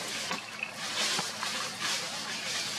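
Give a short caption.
Outdoor ambience.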